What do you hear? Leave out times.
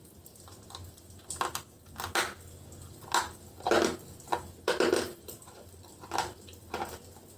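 Close-up crunching as a dry, chalky white chip coated in crumbly powder is chewed.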